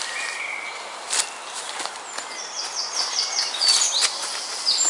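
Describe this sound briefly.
Woodland birds singing and chirping.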